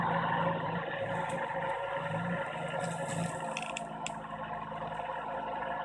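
Ardumower DIY robotic lawnmower driving over grass, its electric motors running with a steady whir. A few brief ticks come around three and a half seconds in.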